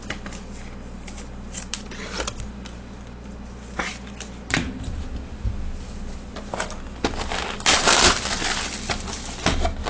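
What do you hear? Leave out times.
Football trading card box being opened and foil card packs handled and torn open: cardboard flaps and wrappers crinkling and tearing.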